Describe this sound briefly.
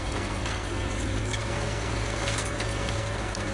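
Tractor engine running steadily while pulling a disc hoe through vineyard soil.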